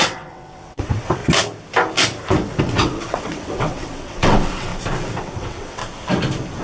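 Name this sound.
cordless drill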